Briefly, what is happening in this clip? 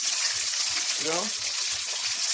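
Pork chop frying in hot grease in a pan.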